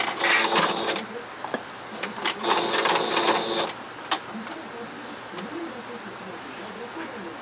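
A Singer Advance computerized sewing machine stitching in two short runs of about a second each, with sharp clicks between and after the runs.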